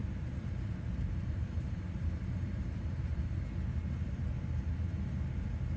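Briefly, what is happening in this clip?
Cabin noise of a Boeing 787-8 airliner taxiing: a steady low rumble from the engines and the rolling airframe, with a few faint steady tones above it.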